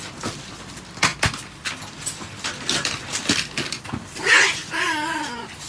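Knocks and clicks from a plastic dog toilet tray and pads being handled. About four and a half seconds in there is a loud sharp sound, then a caged Chihuahua gives a short wavering whine.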